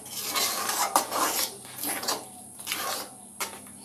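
A spatula stirring and scraping thick, boiling palm-fruit pulp around a metal wok, in irregular rasping swishes.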